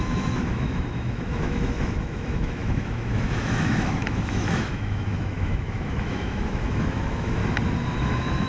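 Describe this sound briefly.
Motorcycle riding at highway speed: loud wind rush on the microphone over a steady engine drone.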